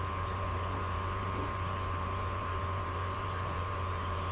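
Steady low electrical hum with a faint even hiss and a few faint steady higher tones: the recording's background noise.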